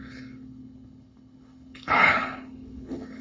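A man's sharp, breathy exhale about two seconds in, after a faint breath at the start, as he copes with the burn of a hot-pepper tincture in his mouth.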